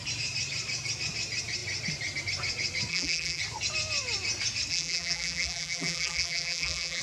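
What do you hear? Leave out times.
Outdoor chorus of birds and insects chirping, high and continuous with a few short breaks.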